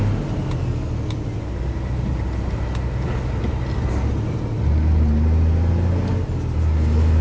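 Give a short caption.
Scania 124 360 truck's diesel engine heard from inside the cab, its pitch climbing and dropping several times as it is driven through the gears.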